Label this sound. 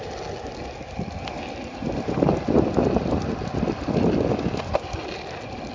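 skateboard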